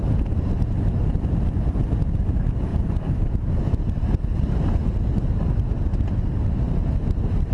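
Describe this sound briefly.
Airflow buffeting the microphone of a camera mounted on a hang glider in flight: a steady, loud low rumble of wind.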